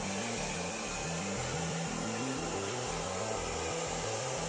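Air plasma cutter torch on a CNC table hissing steadily as it cuts through sheet steel.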